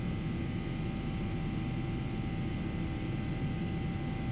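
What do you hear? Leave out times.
Steady cabin noise inside a Boeing 777-300ER climbing out: a low rumble of airflow and its GE90-115B turbofans at climb power.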